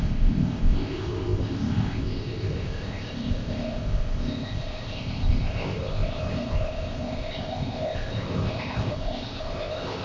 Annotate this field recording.
A Friday night walk around downtown Roanoke, Virginia. Binaural, Sony PCM-M10, MM BSM-8